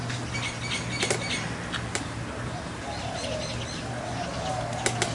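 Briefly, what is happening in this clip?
Birds chirping and calling in the background, with a few sharp clicks from eating by hand off a steel plate.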